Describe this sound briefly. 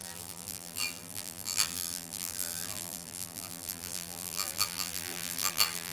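Food sizzling on a hot teppanyaki griddle, with metal spatulas tapping and scraping against the steel plate in frequent sharp clicks.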